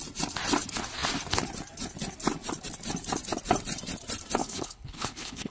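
Potato rubbed up and down a flat metal hand grater, a rasping scrape with each stroke at about three strokes a second; the grating stops shortly before the end.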